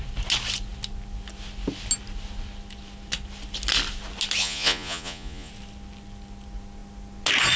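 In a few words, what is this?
rifle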